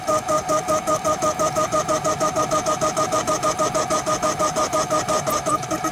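End mill on a DMC2 Mini desktop CNC mill cutting 304 stainless steel: a pulsing cutting tone that swells and fades about seven times a second as the cutter engages the metal on each pass of its toolpath.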